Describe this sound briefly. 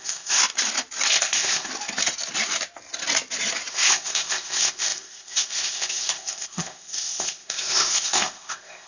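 Scissors snipping through brown kraft paper, with the paper rustling and crinkling as it is cut and folded around a box.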